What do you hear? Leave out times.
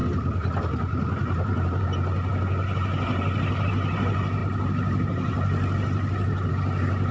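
Hindustan Ambassador taxi under way, heard from inside the cabin.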